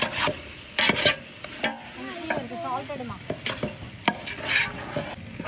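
A metal spoon stirring chicken and masala for biryani in a large metal pot, with irregular scrapes and clinks against the pot as the food sizzles.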